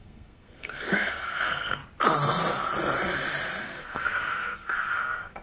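A person's wheezy snoring breaths, a few long ones in a row, standing in for a sleeping character.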